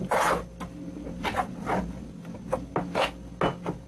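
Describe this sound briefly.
A spoon scraping and knocking against the inside of a cooking pot while stirring flour, oil and warm water into a pizza dough.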